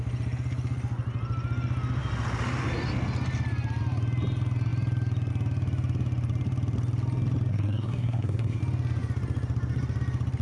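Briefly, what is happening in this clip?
Motor vehicle engine running steadily, with a constant low hum and road noise, while it tows a rider on a rope.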